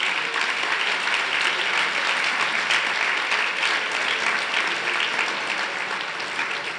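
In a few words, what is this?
audience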